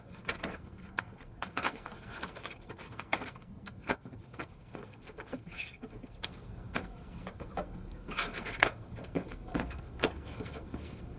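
IKEA KUNGSFORS string net bags and their paper labels being handled and unfolded on a tabletop: faint, irregular rustles and light taps, with a denser rustle about eight and a half seconds in.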